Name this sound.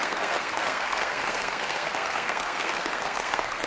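audience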